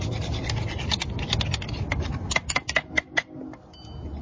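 A metal pick scraping and clicking against the steel sleeve of a burnt-out rubber suspension bushing, picking off charred rubber: quick scratchy clicks that thin out and stop about three seconds in.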